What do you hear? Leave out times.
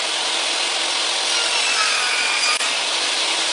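Table saw running and ripping through a small glued-up walnut box stood on edge, cutting it in two to separate the lid.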